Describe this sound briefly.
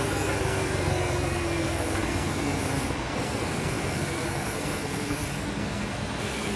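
TVS Apache RTR's single-cylinder engine idling in neutral, its speed slowly falling as the carburetor's idle screw is backed off toward a 1,000 rpm idle, the last step of setting the mixture.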